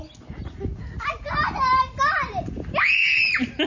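A young girl's high-pitched voice, chattering in quick wavering sounds, then a short, loud squeal about three seconds in.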